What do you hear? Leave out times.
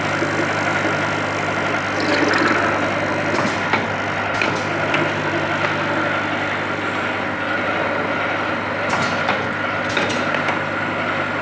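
Fully automatic tapping machine with indexing table and vibrating linear feeder running: a steady electric hum and whine.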